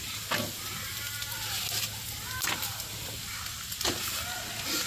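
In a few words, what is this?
cookware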